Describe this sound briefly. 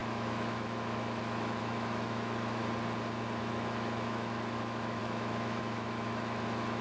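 Engine powering a belt-driven circular sawmill, running steadily with no log being cut; the hum holds an even pitch throughout.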